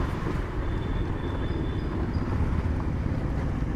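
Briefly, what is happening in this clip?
KTM Duke 200's single-cylinder engine running steadily under way, with wind rushing over the microphone.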